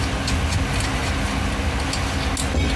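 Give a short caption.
Metal hardware being handled on a steel transmission jack adapter.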